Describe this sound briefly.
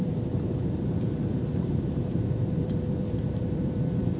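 Steady roar of a jet airliner's cabin noise heard from a window seat while the plane descends to land, with a steady hum running through it.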